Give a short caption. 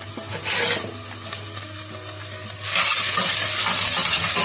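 Chopped onions frying in hot oil in a stainless steel pot, a steady sizzle broken by sharp clicks of a spoon against the pot.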